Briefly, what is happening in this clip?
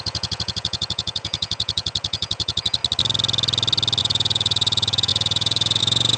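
Royal Enfield Classic 350's single-cylinder engine idling, its exhaust pulses driving an aluminium turbo whistle held at the silencer tip.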